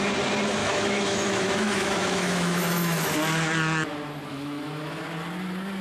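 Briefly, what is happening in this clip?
Rally car engine revving hard under acceleration, its pitch climbing and dropping again and again with gear changes.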